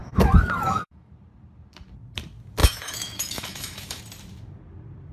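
A short loud burst of noise that cuts off suddenly about half a second in. Then, after a couple of faint clicks, glass smashing: a sharp crash followed by about a second and a half of ringing, tinkling shards.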